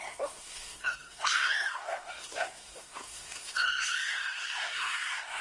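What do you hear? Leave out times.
Chimpanzees screaming during a dominance display and fight among males: many shrill, overlapping cries that rise and fall in pitch.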